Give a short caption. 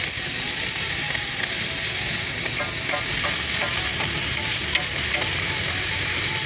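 Oxy-fuel cutting torch piercing and cutting a round hole through a steel flat bar: a steady hiss of the flame and cutting-oxygen jet with the crackle of molten metal spraying off as sparks, and a few sharp pops.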